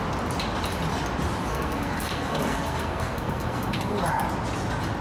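Steady gym room noise with scattered faint clicks, and a short brighter sound about four seconds in.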